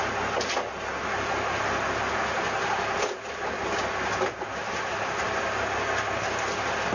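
Fishing boat's engine running steadily, a constant drone, with a few sharp knocks about a half, three, and four seconds in.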